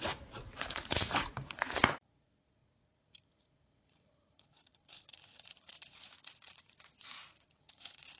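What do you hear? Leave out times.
Hands pressing and squeezing slime, making wet crackling and popping as trapped air bursts.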